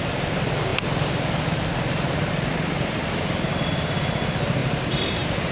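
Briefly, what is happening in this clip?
Steady noise of traffic driving through a flooded street: engine rumble and water swishing.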